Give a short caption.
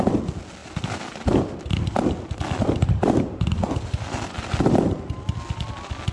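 Aerial fireworks display: a rapid, continuous barrage of shell bursts and crackling.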